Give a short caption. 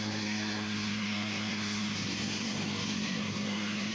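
Fire pump engine running steadily at high speed, a constant drone, driving two hose jets at full pressure, with the hiss of spraying water.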